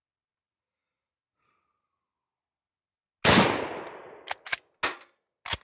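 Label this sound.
rifle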